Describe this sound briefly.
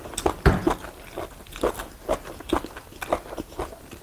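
Eating sounds picked up close: chewing and crunching, with frequent sharp clicks of chopsticks against plates and bowls.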